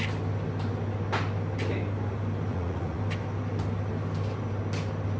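Steady low electrical hum of an induction cooktop heating a steel pot of liquid, with a few scattered light clicks.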